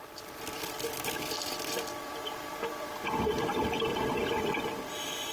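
Underwater sound of scuba exhaust bubbles gurgling and crackling, louder from about three seconds in, over a faint steady hum.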